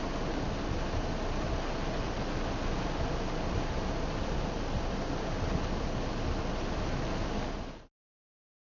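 Heavy rain falling on a car's roof and windshield, heard from inside the car as a steady hiss that cuts off suddenly about seven and a half seconds in.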